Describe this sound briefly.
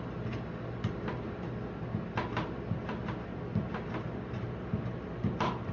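Steel spatula blades chopping on a steel rolled-ice-cream cold plate.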